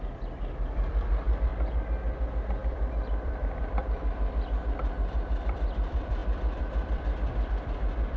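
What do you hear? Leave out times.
Herzog tie-laying train's long string of flatcars rolling past on the rails.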